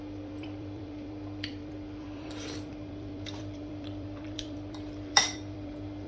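Metal spoon scraping and clinking against a ceramic bowl while scooping up a thick creamy casserole. There are two sharper clinks near the end, over a steady low hum.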